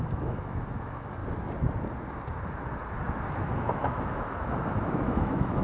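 Wind buffeting the microphone of a camera on a moving recumbent bicycle, mixed with the steady noise of city car traffic passing alongside.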